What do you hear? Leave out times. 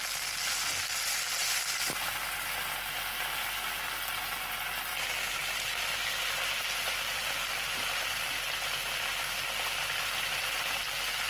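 Moringa (drumstick) pods sizzling as they fry in a pan, a steady hiss.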